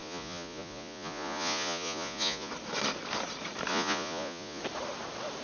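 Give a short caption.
Thin aluminium windshield panels being folded and unfolded by hand: scattered light metallic clicks and rattles.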